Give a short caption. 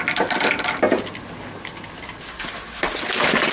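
Kitchen handling sounds.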